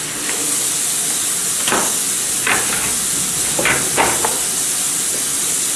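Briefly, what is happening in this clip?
Kitchen tap running into a stainless-steel sink as coffee grinder parts are rinsed.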